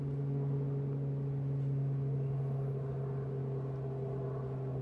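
A steady low machine hum with several evenly spaced overtones, holding one pitch throughout.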